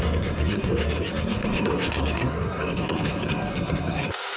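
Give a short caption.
Hand-held scraper blade scraping old paint off a fuel dispenser's sheet-metal panel: a run of rough, repeated scrapes over a steady low hum.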